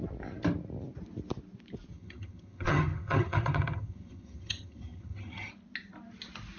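Knocks and clatter of a wooden kitchen cabinet door and dishes being handled. One loud thunk comes about two and a half seconds in, followed at once by a ringing clatter lasting about a second, with lighter knocks and clicks before and after.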